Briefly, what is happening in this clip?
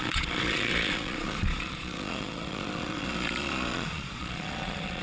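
Dirt bike engine running under varying throttle, its pitch rising and falling again and again over the trail.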